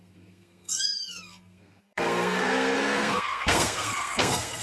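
A kitten gives one short, falling meow. After a sudden cut, a much louder rush of noise with a low droning tone follows, then several sharp thumps as two cats scuffle and skid on a tiled floor.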